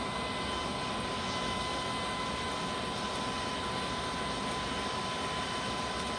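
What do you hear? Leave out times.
Hairdryer used as the blower on a charcoal forge, forcing air in through the pipe under the fire: a steady whirring rush with a constant high whine.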